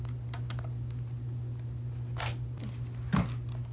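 Paper rubber band gun handled with a few light paper clicks, then two sharp snaps about a second apart as it is fired; the second snap is louder and carries a dull thud. A steady low hum runs underneath.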